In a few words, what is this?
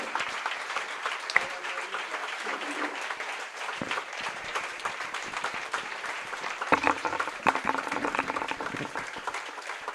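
audience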